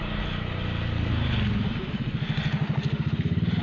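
A small engine running, with a rapid, even pulse that gets louder about halfway through.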